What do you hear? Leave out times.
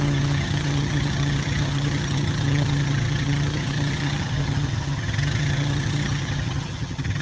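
Honda ATV's single-cylinder engine running steadily at low throttle close to the microphone.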